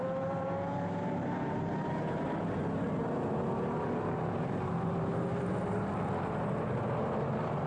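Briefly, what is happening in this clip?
Engines of several pre-1966 classic GT race cars passing at racing speed, their notes rising in pitch as they accelerate out of a corner, one after another.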